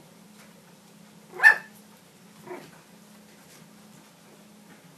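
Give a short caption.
Puppy barking.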